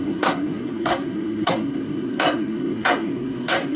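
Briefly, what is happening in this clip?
Hand hammer striking red-hot rebar steel on a steel post anvil.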